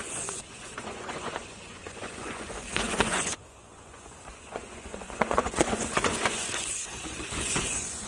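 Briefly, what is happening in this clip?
Mountain bike ridden fast down a dirt woodland trail past the camera, again and again: tyres tearing through dirt and loose leaf litter, each pass swelling as the rider comes near and fading as he goes, with knocks and rattles over bumps. The sound breaks off suddenly several times.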